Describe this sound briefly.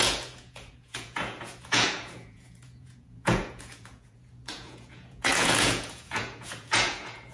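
A deck of tarot cards being shuffled by hand: repeated short bursts of flicking, rustling card noise, about eight in all, with quiet pauses between them.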